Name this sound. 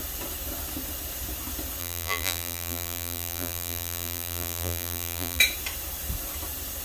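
mixing bowl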